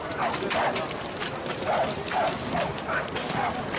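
A dog barking repeatedly, short barks about twice a second.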